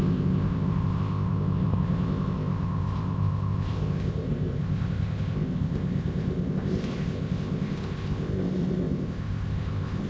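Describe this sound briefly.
Twin V8 engines of a 600 hp jet boat running under way at a steady pitch.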